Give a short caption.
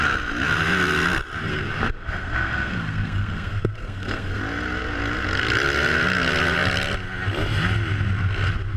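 Motocross bike engine heard close up from a camera on the bike's front fender, revving up and down over and over as the throttle is opened and closed through the corners and straights.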